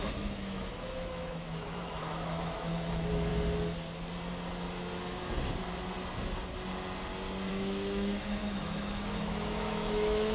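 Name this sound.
race car engine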